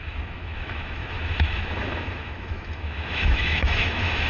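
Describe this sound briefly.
Mountain bike riding fast down a dirt forest trail, heard from a camera mounted on the rider or bike: a steady rumble of tyres on dirt, broken by frequent sharp, irregular clacks and knocks as the bike rattles over bumps.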